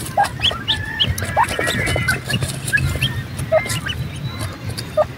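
Young grey francolins giving short, faint, falling peeps every half second or so, with a small cluster of calls about one and a half seconds in. Light clicking and scratching comes from them pecking and digging in dry soil.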